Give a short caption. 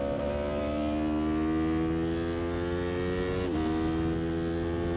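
Yamaha R3's 321 cc parallel-twin engine under hard acceleration, climbing in pitch and shifting up several times, each shift a sudden drop in pitch.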